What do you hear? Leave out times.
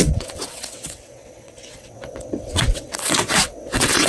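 Hands squeezing and kneading a large mass of glossy slime, giving rapid runs of sticky clicks and pops, with short quieter pauses between handfuls.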